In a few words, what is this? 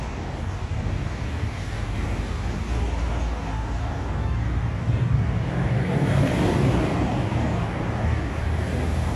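siren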